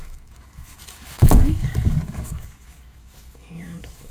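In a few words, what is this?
album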